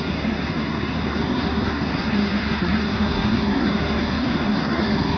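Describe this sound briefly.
Diesel engine of a CC206 diesel-electric locomotive running steadily at low power while shunting a train set, growing gradually louder.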